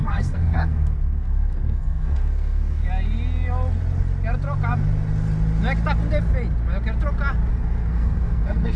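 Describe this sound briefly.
Turbocharged car engine droning as heard from inside the cabin while driving.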